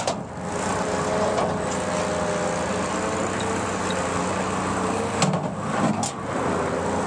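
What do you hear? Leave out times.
Hydraulic excavator's diesel engine running under load, with a hydraulic whine that rises and falls as the boom and demolition shear work. Repeated sharp clanks and bangs of steel guardrail being gripped, sheared and dropped by the Okada shear are scattered throughout.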